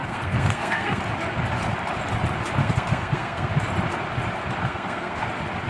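People eating rice by hand from stainless steel plates: irregular soft knocks and small clicks of fingers working food on the plates, and chewing, over a steady background hiss.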